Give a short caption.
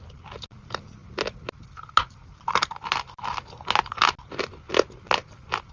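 Chalk being bitten and chewed close to the microphone: irregular crisp crunches.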